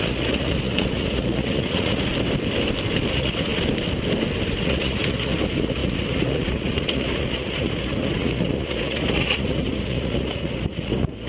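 Mountain bike rolling fast down a rough dirt and stone track, the rattle of the ride and wind buffeting the bike-mounted camera's microphone making a loud, steady noise with a brief dip near the end.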